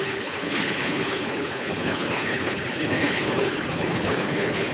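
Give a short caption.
Freight train of TTX cars rolling past: a loud, steady rumble of steel wheels on rail, with clicking over rail joints and a faint high squeal now and then.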